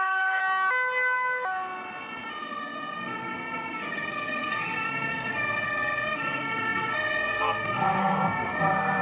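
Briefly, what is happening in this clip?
German two-tone fire-truck sirens (Martinshorn) from several fire engines in turn, stepping back and forth between a high and a low note.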